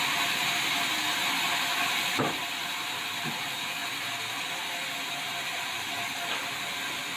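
Band sawmill blade running and sawing through a large meranti timber, a steady high hiss. About two and a half seconds in there is a sharp knock, after which the saw runs a little quieter, with a couple of faint clicks later.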